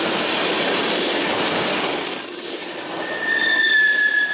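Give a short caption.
Empty ethanol tank cars of a freight train rolling past with a steady rumble of steel wheels on the rails.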